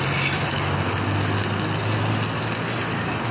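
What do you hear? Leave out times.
Pork ribs and potatoes sizzling on a grill, a steady crackling hiss, with a low steady hum underneath.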